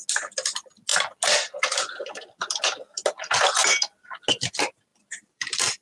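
Hand-cranked die-cutting machine being turned, its plates and die passing through the rollers: a quick, irregular run of clicks and rattles, with one loud click near the end.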